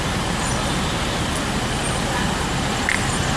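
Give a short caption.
A pony trotting on arena sand, its hoofbeats faint under steady outdoor background noise.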